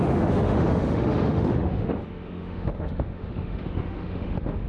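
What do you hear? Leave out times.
Wind buffeting the microphone of a moving vehicle, with the vehicle's engine running underneath.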